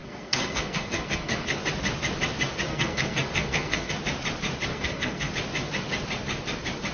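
3D printing pen's filament-feed motor running while it extrudes plastic: a fast, even ticking with a high whine in each tick, about six ticks a second, starting about half a second in.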